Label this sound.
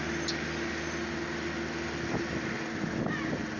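car engine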